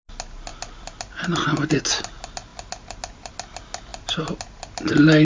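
Fast, evenly spaced clicking of computer input, several clicks a second, starting after a brief moment of dead silence, while a man speaks briefly in Dutch.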